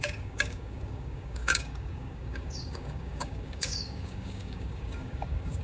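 A few sharp clicks from a caulking gun being handled, and a bird chirping briefly three times, each chirp falling in pitch, over a low steady rumble.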